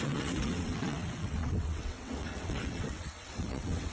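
Rumbling wind and handling noise on a phone microphone as the phone is moved about, with a few dull thumps in the first two seconds.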